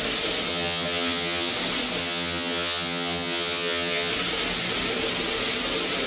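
Small vintage steam locomotive venting steam with a loud, steady hiss that does not let up.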